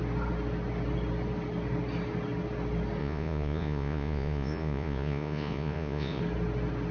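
Steady machine hum with a constant mid-pitched tone over a low rumble, running evenly throughout.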